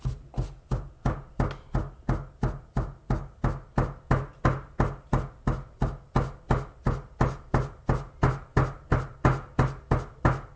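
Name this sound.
carton tapping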